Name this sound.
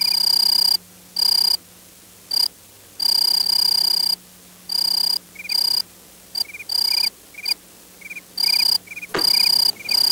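cricket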